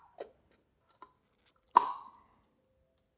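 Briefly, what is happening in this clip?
Knocks of a glass jar and a hand coffee grinder being handled on a table, and a light rattle of coffee beans poured into the grinder.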